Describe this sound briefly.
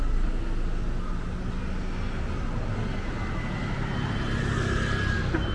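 Town street traffic with engines running.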